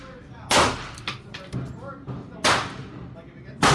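Gunshots on an indoor range: three sharp reports, roughly a second or two apart, each followed by a ringing echo off the range walls.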